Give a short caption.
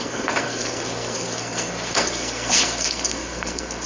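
Light clicks and scrapes of a utensil against a ceramic casserole dish as a pasta mixture is spread out in it.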